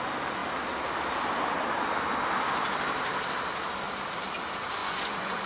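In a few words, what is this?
tram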